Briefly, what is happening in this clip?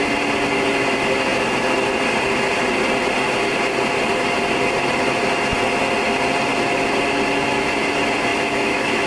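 Short Tucano's Garrett TPE331 turboprop engine and propeller running steadily in flight: a constant drone with several steady whining tones.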